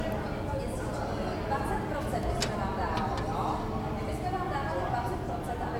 communication space skolska 28, voices from the open window
office of the telephone company with employees calling to clients